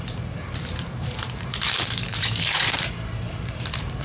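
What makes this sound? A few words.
card pack wrapper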